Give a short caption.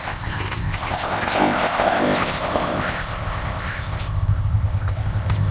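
A dog splashing through shallow muddy water after a duck.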